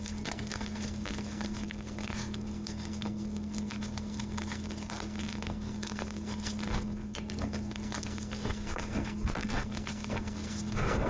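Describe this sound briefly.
Hands crumbling and squeezing yellow powder reforms in a bowl of loose powder.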